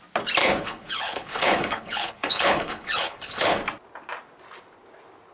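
Treadle hammer striking a red-hot knife blade, forged from an old file, on the anvil. It lands four heavy blows about a second apart, each ringing briefly, and stops about three and a half seconds in.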